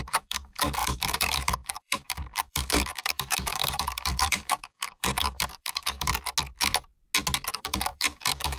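Typing on a computer keyboard: a quick run of key clicks with two brief pauses, stopping shortly before the end.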